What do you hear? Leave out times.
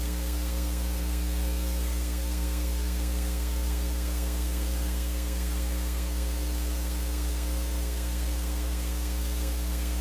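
Steady electrical mains hum with a faint hiss over it, unchanging throughout; no other sound stands out.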